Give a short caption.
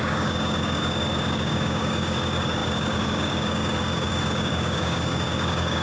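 Diesel engine of a tandem steel-drum road roller running steadily.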